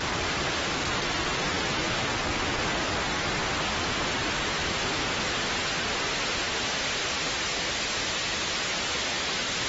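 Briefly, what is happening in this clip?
Loud, steady hiss of static, like white noise, throughout.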